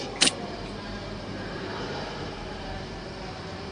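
Steady low background noise on an open video-call line, with one short sharp click about half a second in.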